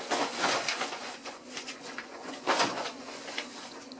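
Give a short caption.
Ragdoll kittens scrabbling in a bathtub and pawing at the shower curtain: scratchy rustles in several short spells.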